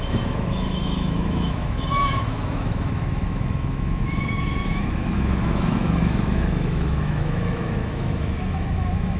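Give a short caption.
Steady low rumble of passing vehicles.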